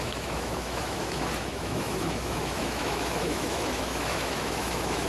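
A large vinyl color guard floor tarp being dragged and spread across a gym floor: a continuous crunchy rustle and swish of the stiff sheet sliding over the wood.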